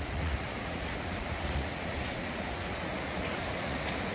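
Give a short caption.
Muddy floodwater rushing across a road and yard, a steady hiss of flowing water.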